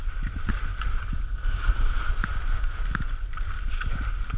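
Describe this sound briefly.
Skis hissing and scraping over wind-packed snow on a downhill run, with a low rumble of wind buffeting the camera's microphone.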